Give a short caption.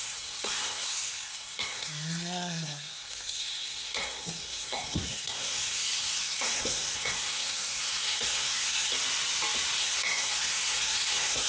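Salted fish and pineapple frying in hot oil, sizzling steadily while a spatula stirs and scrapes through it, with short clinks against the pan now and then.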